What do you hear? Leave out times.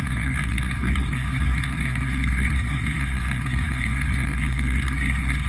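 BBV 2+2 hovercraft running at a steady cruising speed: its engine and fan make a loud, even drone with no change in pitch.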